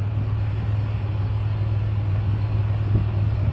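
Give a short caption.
A ship's diesel engine running steadily with a deep, constant hum.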